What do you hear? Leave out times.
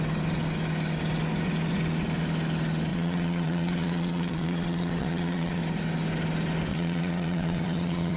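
Fishing boat's diesel engine running steadily with a low hum.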